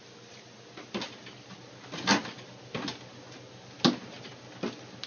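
Footsteps coming down a flight of stairs: about six separate thuds at an uneven pace, roughly one a second.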